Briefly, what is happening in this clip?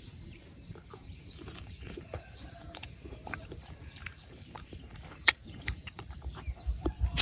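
Knife cutting and scraping a crisp green mango over a bowl: scattered sharp clicks and small crunches at an irregular pace, with faint bird chirps in the background.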